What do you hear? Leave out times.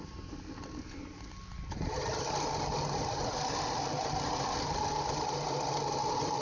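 Sun Joe MJ502M 20-inch manual reel mower pushed through short-cut Kentucky bluegrass, its spinning reel blades whirring as they cut.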